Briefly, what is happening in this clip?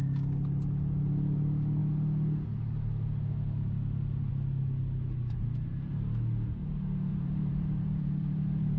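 2003 Subaru Impreza WRX STI's turbocharged flat-four boxer engine pulling through the gears, heard from inside the cabin.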